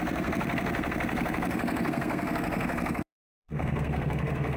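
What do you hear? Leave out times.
An engine running steadily at a low, even speed.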